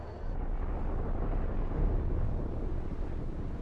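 Steady low rumble and rushing air of F/A-18 Super Hornet fighter jets flying fast and low over the sea, swelling louder about half a second in.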